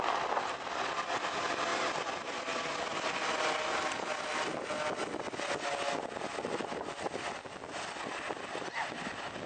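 Formation of five Eurocopter EC120 Colibri helicopters flying overhead: a steady rush of rotor and turbine noise, with faint whining tones showing through in the middle.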